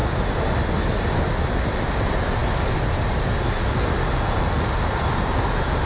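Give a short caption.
Steady low rumble of a car on the move, road and wind noise with a hiss over it.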